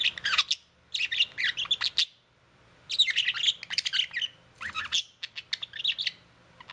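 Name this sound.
budgie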